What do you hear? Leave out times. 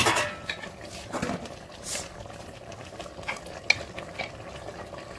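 Food bubbling in a cooking pot.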